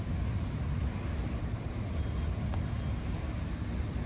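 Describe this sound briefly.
Steady high chirring of insects such as crickets.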